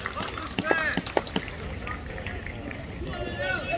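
Distant shouts and calls from players and spectators on an open football pitch, with a few sharp clicks in the first second and a half.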